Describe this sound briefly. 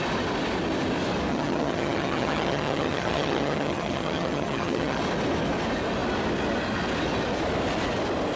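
Freight train cars (covered hoppers, boxcars, tank cars) rolling past: steady rumble and clatter of steel wheels on the rails.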